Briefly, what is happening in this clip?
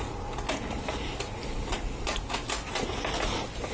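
Small hard plastic LEGO Technic parts clicking and clattering as they are handled, picked from the pile and pushed together. The clicks are many, sharp and irregular, with a few brief rustling bursts.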